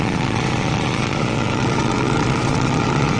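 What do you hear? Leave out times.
Honda petrol water pump's small four-stroke engine running steadily at constant speed, with an unbroken low hum.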